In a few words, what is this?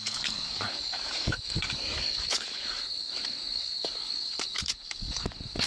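airsoft gun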